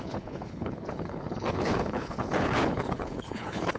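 Wind buffeting the microphone: a loud, rumbling rush of noise that rises and falls in gusts.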